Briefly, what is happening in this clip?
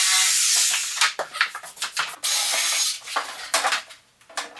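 Electric sliding mitre saw cutting skirting board in three runs.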